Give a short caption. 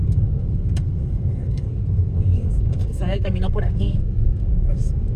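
Car cabin noise while driving: a steady low rumble of engine and road. Voices talk quietly at times over it.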